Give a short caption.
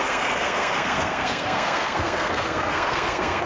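A low steady hum.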